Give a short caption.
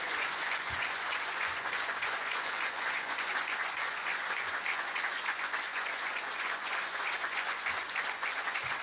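A large audience applauding steadily, an ovation welcoming a speaker who has just been introduced.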